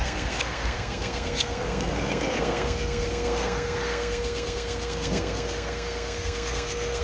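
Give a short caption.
Steady hum with a single held mid-pitched tone, over a low rumble and a few faint clicks.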